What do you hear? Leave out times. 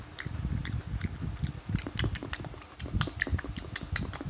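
Person chewing a mouthful of potato crisps: irregular crunching crackles over the low thuds of the chewing.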